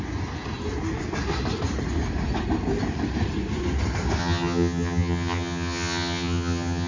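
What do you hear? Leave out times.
Loaded coal train's hopper cars rolling past at close range: a steady heavy rumble with wheel clatter and knocks over the rail joints.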